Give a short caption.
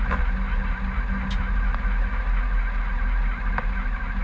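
Steady, loud cockpit noise of an Embraer E-Jet rolling on the ground: a deep rumble of engines and airflow with a constant hum, broken only by a few faint clicks.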